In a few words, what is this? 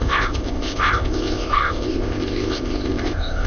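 bird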